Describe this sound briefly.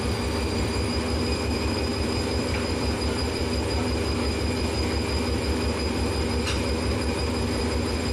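Indesit front-loading washing machine on a fast spin: a steady high motor whine that creeps slowly higher in pitch, over a fast low throb from the spinning drum.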